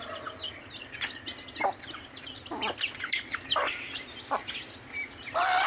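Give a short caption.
Native chickens clucking among many short, high chirps and peeps scattered throughout.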